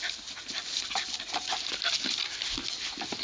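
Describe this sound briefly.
Two dogs, a Manchester Terrier and a Foxhound, tugging at a squeaky toy: a continuous run of scuffling and chewing noises.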